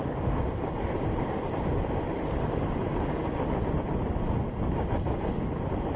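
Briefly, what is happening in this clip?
Steady wind rumble on the camera microphone mixed with the rolling noise of a fat bike's wide tyres on a packed-snow trail.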